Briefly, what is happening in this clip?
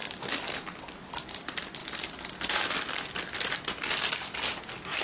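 Plastic packaging crinkling and a cardboard box being handled while an RGB LED strip kit is unpacked, its power adapter, controller and bagged remote lifted out and set down on a desk.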